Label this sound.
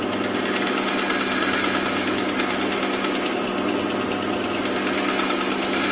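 bandsaw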